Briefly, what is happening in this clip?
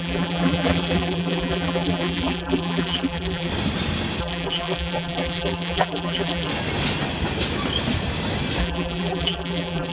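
Freight train cars, covered hoppers and tank cars, rolling steadily past close by: a continuous rumble of steel wheels on rail with clicking over the rail joints.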